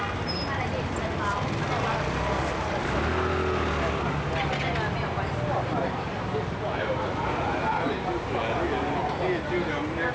Ln., Liancheng Rd., Zhonghe Dist., New Taipei City - In the Market
In the Market, Traffic Sound
Sony Hi-MD MZ-RH1 +Sony ECM-MS907